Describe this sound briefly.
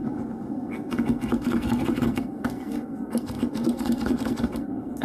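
Gold paint marker's tip being pressed down against paper on a tabletop to prime the ink.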